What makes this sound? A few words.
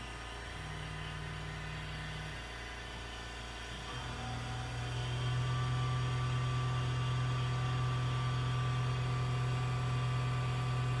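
milling machine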